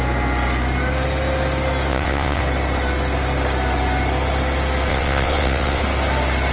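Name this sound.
bulldozer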